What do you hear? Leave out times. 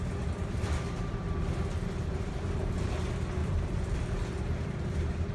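Cabin noise of a 2006 New Flyer DE40LFR hybrid bus under way: its Cummins ISL diesel and Allison EP40 hybrid drive give a steady drone with a faint steady whine, with a few knocks and rattles from the cabin.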